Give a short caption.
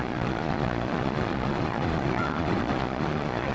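Steady low rumble of distant road traffic, with a few faint short clicks and chirps scattered through it.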